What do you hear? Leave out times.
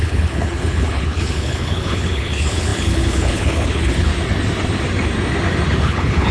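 Freight train tank cars rolling past at trackside: a steady low rumble of steel wheels on the rails.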